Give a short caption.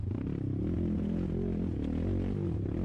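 Kawasaki KX dirt bike engine running close up, its revs repeatedly rising and falling as it is worked slowly over rough ground, with clatter and knocks from the bike jolting over ruts and roots.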